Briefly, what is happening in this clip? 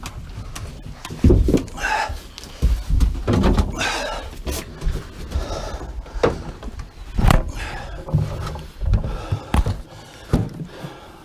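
Irregular knocks and thuds of gear being moved about aboard a small boat, several sharp ones spread through, over a low rumble.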